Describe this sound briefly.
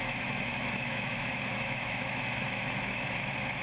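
Single-engine light aircraft's engine and propeller droning steadily in cruise, heard from a camera mounted on the outside of the plane.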